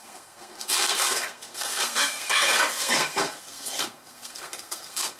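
Stainless steel exhaust pipes clinking and clanking as they are handled and set down, with a brief metallic ring a little under two and a half seconds in. Near the end, the plastic wrapping around the pipes crinkles.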